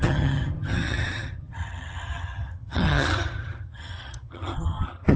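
A person breathing hard in gasps, about one heavy breath a second.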